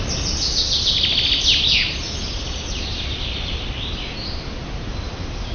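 Birds chirping and trilling, a dense burst of rapid trills and quick falling notes in the first two seconds, then scattered softer calls, over a faint low rumble.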